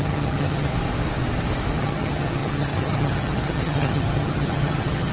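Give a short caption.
Paint spray gun hissing steadily over a low, steady machine hum.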